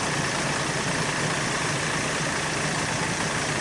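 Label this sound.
diesel engine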